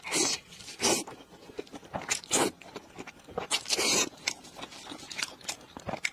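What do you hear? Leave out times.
Close-miked eating of spicy sauced noodles and fried chicken: wet noodle slurps and chewing, with crunchy bites. The sound comes in many short, irregular bursts, with a few longer slurps between them.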